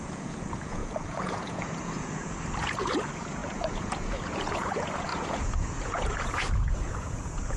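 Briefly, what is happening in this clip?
Water lapping and wind on the microphone.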